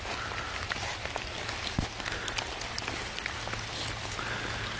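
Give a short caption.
Light rain and a trickling forest stream, with footsteps on wet leaf litter.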